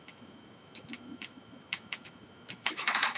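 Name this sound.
marker pen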